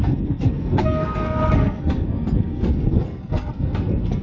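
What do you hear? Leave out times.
Heritage train running along the line, heard from aboard a BR Mark I carriage: a steady rumble with rapid clatter of the wheels over the rails.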